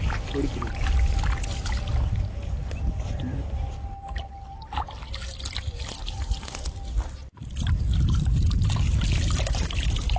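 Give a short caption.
Shallow pond water splashing and trickling as a hand moves in it and a fish thrashes in the shallows, with many small scattered splashes over a low steady rumble.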